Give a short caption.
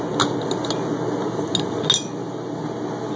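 A few short clinks and knocks of small glass tasting glasses being handled.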